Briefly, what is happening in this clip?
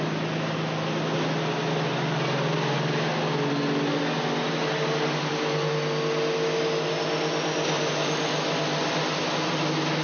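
Supersports-class pulling tractor's engine running flat out under load as it drags the weight-transfer sled, with a high whine climbing steadily in pitch through the pull.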